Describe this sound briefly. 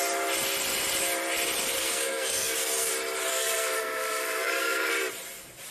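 Nickel Plate Road 765, a 2-8-4 Berkshire steam locomotive, blows its chime whistle, several notes at once: a long blast, a short one.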